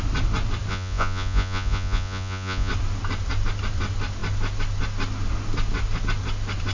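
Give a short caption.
Coloured pencil scratching faintly on paper in many short, quick strokes as fur is drawn, over a steady low hum.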